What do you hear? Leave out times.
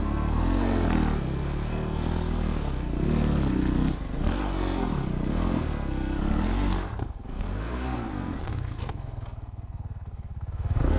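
Dirt bike engine close to an on-board camera, revving up and falling back over and over as the bike climbs rocky ledges.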